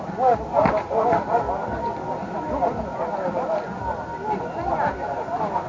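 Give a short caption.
A group of people talking indistinctly, several voices overlapping.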